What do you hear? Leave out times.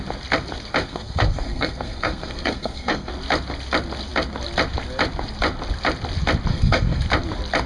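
Homemade hydraulic ram pump cycling with a quick, even rhythm of clacks, each beat a pulse of its water-hammer cycle, while its pulsed output runs into a plastic gallon jug.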